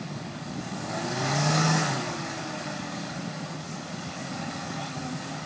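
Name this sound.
truck engine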